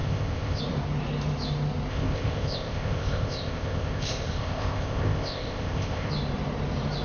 Cloudy summer day in Buftea, inside Mediapro film studios.
Buftea, Romania, 18 July, ~18:00